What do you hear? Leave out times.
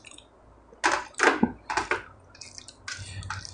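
Close-miked eating sounds: many short, wet clicks and smacks of a mouth chewing soft sabudana khichdi, with fingers squishing through the sticky sago pearls on a steel plate.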